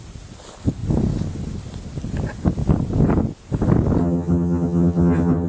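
Footsteps and tall grass and weeds rustling and brushing close to the microphone as someone walks through them. The sound is loud and irregular and starts with a sharp knock about half a second in.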